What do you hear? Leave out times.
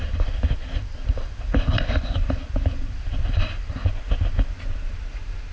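Footsteps on paving stones, a run of irregular knocks and clicks, over a steady low rumble of wind on the microphone.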